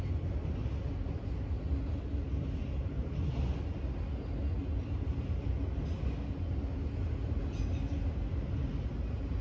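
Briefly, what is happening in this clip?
A long string of autorack freight cars rolling past, a steady rumble of steel wheels on the rails.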